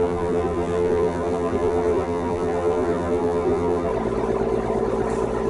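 A steady mechanical hum with an even hiss, unchanging in pitch and level.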